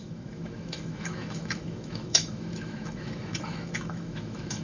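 Close-miked eating of rotisserie chicken: chewing and lip smacking as irregular wet mouth clicks, the sharpest about two and a half seconds in. A low steady hum runs underneath.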